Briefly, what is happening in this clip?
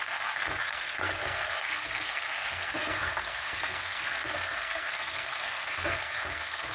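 Fried battered cauliflower sizzling in sauce in a pan on a gas flame, stirred and tossed with a wooden spatula that scrapes and knocks against the pan in short, irregular clicks over a steady sizzle.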